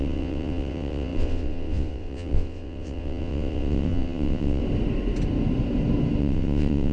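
Cockpit sound of a private jet touching down: a steady hum under low noise, with a few thumps and clicks between about a second and a half and two and a half seconds in as the wheels meet the runway. The noise then grows louder and stays up from about three and a half seconds in as the jet rolls out.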